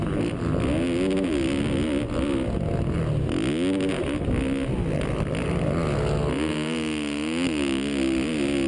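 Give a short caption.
Dirt bike engine, heard up close from the bike being ridden, revving up and dropping back over and over as the rider throttles, shifts and backs off through the turns.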